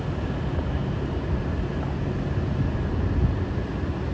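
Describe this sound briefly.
Trenitalia Rock double-deck electric train standing at the platform, its onboard equipment running with a steady low hum over a constant rumble.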